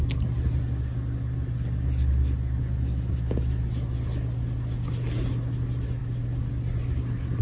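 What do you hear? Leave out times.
Calico cat licking a person's skin right at the microphone.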